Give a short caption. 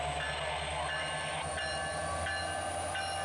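Pair of EMD SD70M-2 diesel-electric locomotives passing close by, their turbocharged V16 two-stroke engines running under a continuous rumble of wheels on rail.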